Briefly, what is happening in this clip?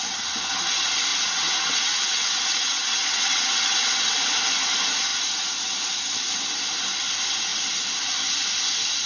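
Red-hot forged steel flint striker quenched in water to harden it.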